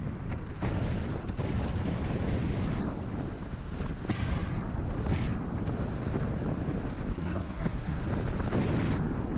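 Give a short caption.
Wind buffeting the microphone of a camera mounted on a moving car, over the low rumble of the car on a rough asphalt road.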